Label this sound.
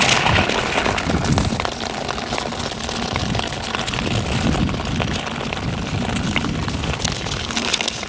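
ice skates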